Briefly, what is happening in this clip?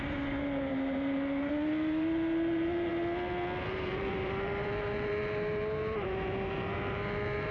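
Honda CBR1000RR-R Fireblade's inline-four engine accelerating hard out of a corner in third gear, its pitch climbing steadily.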